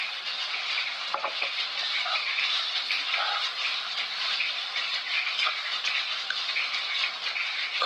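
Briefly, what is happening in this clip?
A steady, rain-like hiss, even throughout, with no voice over it.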